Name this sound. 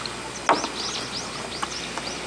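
beer can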